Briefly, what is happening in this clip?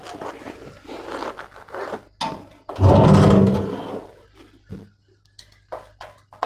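Hand tools, screws and wire terminals clicking and clinking against metal as a replacement AVR is wired in at a brushed generator's alternator end.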